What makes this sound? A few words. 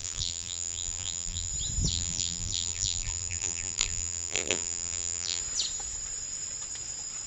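elephant feeding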